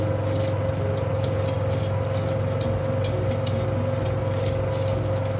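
Elmo ST-1200HD Super 8 sound projector running: a steady hum of motor and mechanism with a constant mid-pitched tone, and faint light ticking over it.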